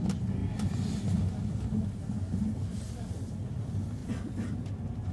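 Steady low rumble of a moving passenger train, heard from inside a coach of the electric-hauled train, with a few faint clicks over it.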